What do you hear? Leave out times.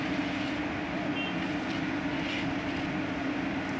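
Diesel concrete mixer pump machine running steadily, a constant engine drone with irregular clattering and rattling over it.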